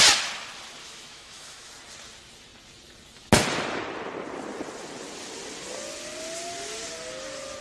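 Whistling fireworks rockets (NICO Europe Sound Rockets). A loud rushing burst opens, a sharp bang comes about three and a half seconds in, and a hiss and several overlapping wavering whistles follow from about six seconds on.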